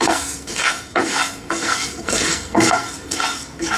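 Coriander seeds being dry-roasted in a kadai and stirred with a spatula: a rattling scrape of seeds swept across the pan, in strokes about twice a second.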